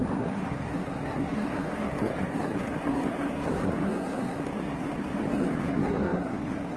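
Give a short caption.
A tractor-driven Dasmesh paddy thresher running under load as rice sheaves are fed in: a loud, steady mechanical din of the threshing drum and the tractor engine, with a steady hum underneath.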